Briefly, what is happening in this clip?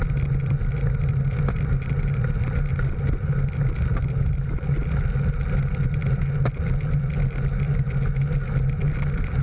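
Motor vehicle engine running with a steady, unchanging drone at constant cruising speed, mixed with wind and road noise.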